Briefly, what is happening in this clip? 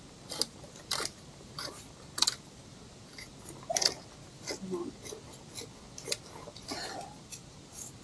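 Ice-climbing gear clinking and tapping in irregular, sharp metallic clicks.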